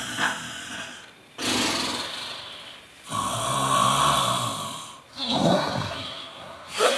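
A woman doing mock snoring while pretending to sleep: a string of long snores, each lasting a second or two, with the last one short.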